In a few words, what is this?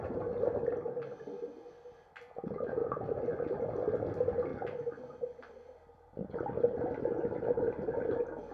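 scuba bubbles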